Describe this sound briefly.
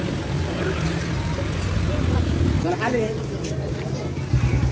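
Busy street-market ambience: scattered voices of people talking.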